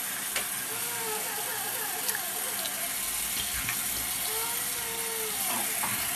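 Tap water running steadily.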